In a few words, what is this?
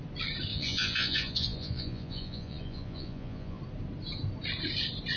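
concrete float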